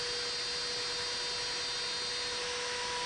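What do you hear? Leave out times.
INGCO trim router working as the spindle of a homemade CNC router, running at full speed with a steady high whine while its small bit mills a groove into a grey plastic sheet.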